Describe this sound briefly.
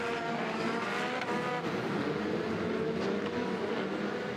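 A pack of winged BriSCA stock cars racing on a shale oval, several engines overlapping, each rising and falling in pitch as the drivers accelerate out of the bends and back off.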